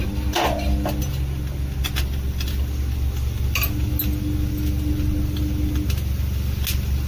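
A few light, scattered clicks and taps as oiled aubergines are set on a wire roasting grill over a gas burner, over a faint steady hum.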